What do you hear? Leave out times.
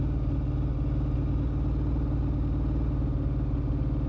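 Ducati Monster 1100 EVO's air-cooled L-twin through a Termignoni exhaust, running steadily at low revs.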